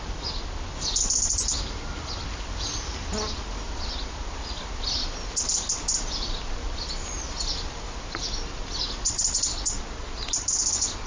A walnut tree, Katesgrove, Reading, Reading, UK - The angry Robin
This is the alarm call of an angry robin in the area. He is very angry because our cat, Joey, caught his chicks earlier this spring. Joey has very little skill as a hunter but this Robin and its partner built their nest in a highly accessible place in the hedge, very low to the ground. It is not easy to be both a bird-lover and a cat-lover, and we have been reminded of this all summer long, because whenever the cat is in the garden, the Robin produces these urgent alarm-calls. On behalf of our cat we really apologise to the Robins.